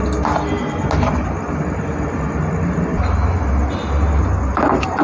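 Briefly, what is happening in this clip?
Chopped fruit being tipped off a plate into a steel pot of sugar syrup: a few light clicks and knocks of the plate or utensil against the pot.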